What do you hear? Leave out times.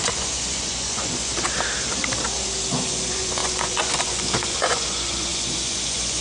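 A plastic blister pack on a cardboard backing card being handled and turned over: scattered light clicks and crinkles of the plastic bubble and card, over a steady faint hiss.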